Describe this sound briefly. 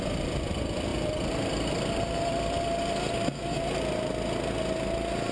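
Rental go-kart's small single-cylinder four-stroke engine running hard from the driver's seat.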